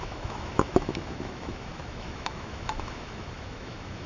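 Handling noise: scattered light clicks and taps, about eight in all, as plastic model horses and the handheld camera are moved about, over a faint steady hiss.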